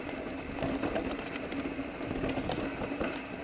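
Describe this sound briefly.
Mountain bike rolling down a dirt and gravel trail: tyre noise on the ground with scattered sharp clicks and rattles over bumps.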